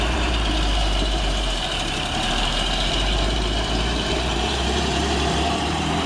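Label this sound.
truck engine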